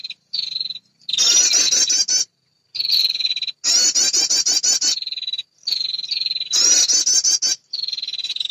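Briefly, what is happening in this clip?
Bird-lure recording of a female prinia (perenjak) call.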